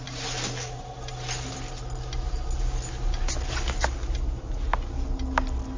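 Small metallic clinks and rattles, the kind buckles and fittings make, as a backpack is picked up and swung onto a shoulder. Underneath runs a steady low hum that deepens into a rumble about halfway through.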